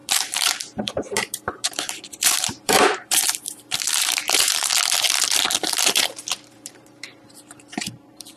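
A Panini Select hockey-card pack being handled and torn open: sharp crinkles and crackles of the wrapper, then a longer continuous tearing crinkle from about three and a half to six seconds in, followed by a few light clicks as the cards are handled.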